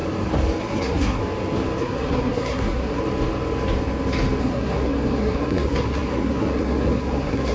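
Ariston gas boiler firing up on a call for heat from the thermostat: a steady mechanical hum with a thin high whine, and a few light clicks.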